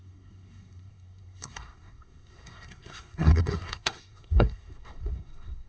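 Fishing rod and tackle handled on a fibreglass bass boat deck: light clicks at first, then several loud thumps and scrapes as a rod is picked up off the deck. A low steady hum runs underneath.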